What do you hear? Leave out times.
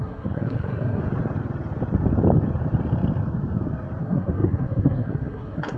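Motorcycle engine running steadily while riding along a rough dirt track, its pitch rising and falling with the throttle.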